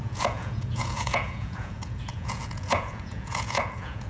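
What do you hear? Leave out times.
Knife chopping a red onion on a bamboo cutting board.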